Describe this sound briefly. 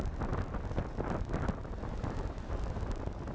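A car driving at speed: steady wind rumble on the microphone over tyre and road noise, with no break or change.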